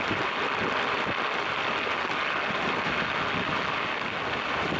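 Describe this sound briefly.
Bicycle tyres rolling over a snow-covered road, giving a steady hiss.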